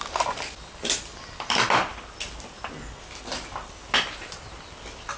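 Footsteps crunching and clicking over a rubble-strewn floor of broken brick, timber and debris, in an irregular string of short crunches, the loudest about one and a half seconds in.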